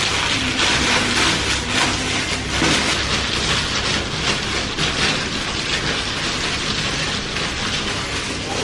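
Disposable plastic gloves crinkling and rustling as they rub hair dye into wet hair: a steady crackly rustle with many small ticks that stops suddenly at the end.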